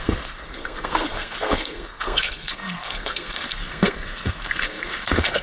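Footsteps scrambling up a steep rocky trail: boots scuffing and knocking on stones and roots, with scattered irregular small clicks.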